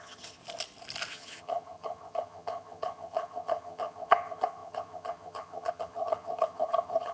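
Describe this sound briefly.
Chef's knife mincing garlic cloves on a wooden cutting board.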